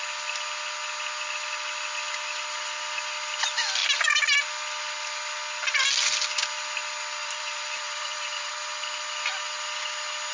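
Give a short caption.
Fast-forwarded room sound from a home aquarium: the tank equipment's hum, raised in pitch to a steady high tone.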